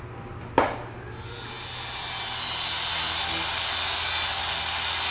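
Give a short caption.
A few knocks and a sharp click.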